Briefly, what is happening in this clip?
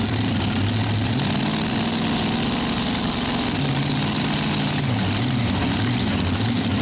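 Unlimited-class pulling tractor's supercharged racing engine, very loud on board. It is at full power.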